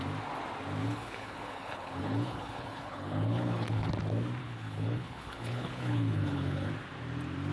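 Tuk-tuk's engine running while under way, its pitch rising and falling again and again as it revs. A brief clatter of knocks about three and a half seconds in.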